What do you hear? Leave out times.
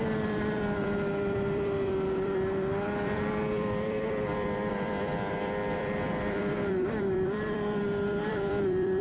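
1000cc Honda superbike's inline-four engine running hard at high revs under racing load, heard from an on-board camera. The pitch holds high and wavers, dipping and recovering a few times as the rider works the throttle and gears.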